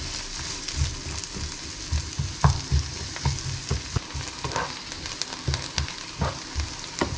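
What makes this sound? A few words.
frying food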